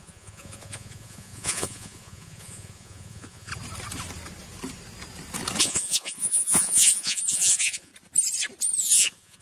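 Long-tailed macaque screaming: a series of shrill, pitch-bending shrieks in broken bursts that start about halfway through. It is the fear scream of a monkey in a chase.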